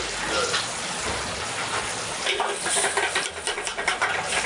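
Metal spoon stirring and clinking against a stainless steel sauté pan of sauce on a restaurant range, with several clinks and scrapes close together in the second half. A steady low hum runs underneath.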